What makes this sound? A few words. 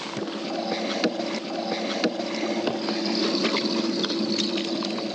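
livewell pump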